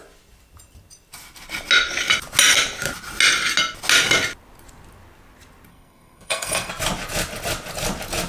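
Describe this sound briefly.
Metal kitchenware in several separate bursts.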